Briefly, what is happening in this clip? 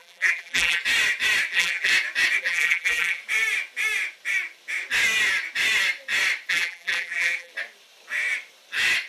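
Two hand-blown duck calls played together: strings of short, loud quacks.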